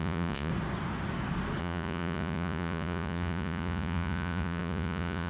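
A single crisp strike of a 60-degree wedge on a golf ball, about half a second in, over a steady low background rumble.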